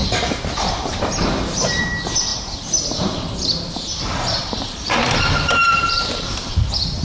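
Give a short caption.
Scattered footsteps and small knocks in a horse stable, with birds chirping in short high calls.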